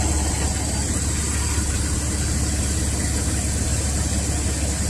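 Car engine idling steadily with a steady high hiss, running so that head gasket sealer circulates through the cooling system to seal a leaking head gasket.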